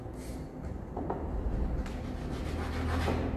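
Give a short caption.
Raw edge of a scrap MDF block rubbed in repeated strokes along the edge-banding tape of a black MDF panel, scraping off the leftover tape lip and rounding it smooth.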